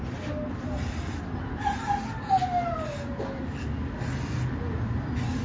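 Aerosol spray-paint can sprayed in several short hissing bursts.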